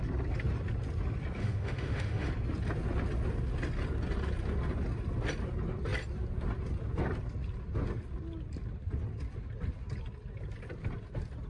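Replica Puffing Billy early steam locomotive running, heard from the wagon coupled behind it: a steady low rumble of wheels on the rails, with irregular metallic clanks and knocks that become sparser near the end.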